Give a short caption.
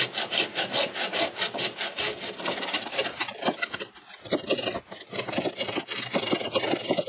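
Hacksaw cutting through a plastic water pipe in quick back-and-forth strokes, with two short pauses.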